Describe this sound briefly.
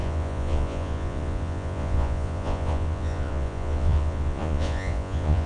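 Interior sound of a PNR passenger coach running along the track: a steady low rumble of wheels and running gear on the rails.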